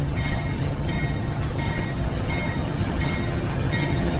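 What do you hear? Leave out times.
Diesel switcher locomotive pulling a passenger train, approaching and passing close by, its engine rumble growing steadily louder.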